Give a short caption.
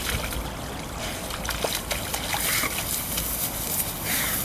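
Water splashing and trickling with small crackles as a dog wades out of the lake through the reeds.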